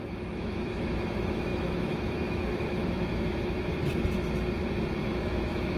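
Steady machine hum with one constant tone running under it. A few faint light ticks come about three and a half seconds in.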